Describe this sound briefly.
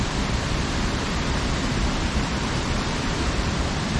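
Athirappilly waterfall crashing into the river pool below: a steady, unbroken rushing roar of falling water.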